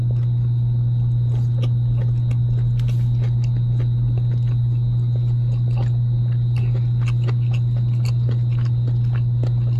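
A steady low hum throughout, with faint, scattered clicks of a person chewing a bite of smoked beef sausage.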